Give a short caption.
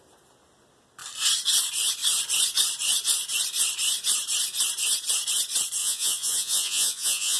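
Steel santoku blade scraped in rapid back-and-forth strokes on a wet Shapton Pro 320-grit whetstone lubricated with soapy water, a rasping grind. A short, quieter run of strokes comes first.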